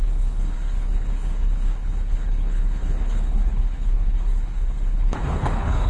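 Steady low outdoor rumble that changes abruptly to a brighter, noisier rumble near the end.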